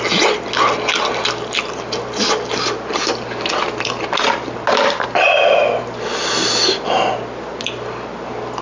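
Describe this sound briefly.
Close-miked eating sounds: chewing and mouth smacks over fried rice.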